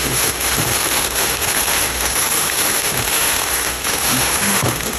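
Crinkling and rustling of plastic chocolate wrappers, KitKat multipack bags, as hands dig through a carton of chocolates, with a sharper knock near the end.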